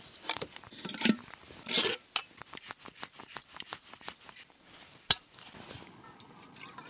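Clinks and clatter of metal camping cookware being handled, with a single sharp click about five seconds in.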